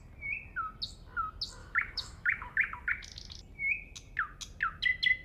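Common nightingale singing: a varied phrase of clear whistles and sharp down-slurred notes, ending in a quick run of repeated notes.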